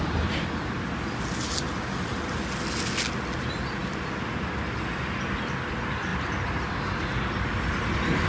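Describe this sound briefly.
A passing tram's low rumble fading away, leaving quieter street noise with two sharp clicks.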